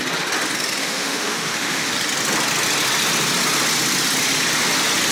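Motorcycle engine running as a rider circles the wooden wall-of-death drum, growing louder about two and a half seconds in.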